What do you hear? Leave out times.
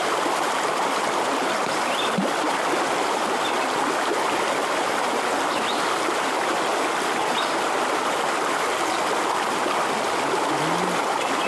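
Small creek running steadily over rocks, an even rush of water.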